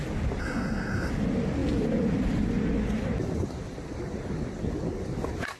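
Low wind rumble on the microphone, then near the end a single sharp crack as a brand-new DeMarini Vanilla Gorilla composite slowpitch softball bat hits the ball.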